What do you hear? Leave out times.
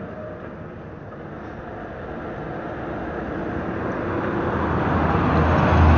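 Concrete mixer truck approaching and passing close by on the road.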